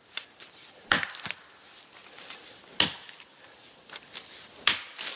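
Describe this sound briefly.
Axe chopping into a standing tree trunk, clearing out the front felling notch above a crosscut-saw kerf.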